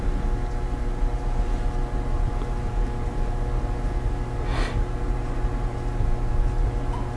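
A loud, steady low hum with several constant tones above it, from machinery or electrical equipment in the room. About four and a half seconds in comes one short breathy burst.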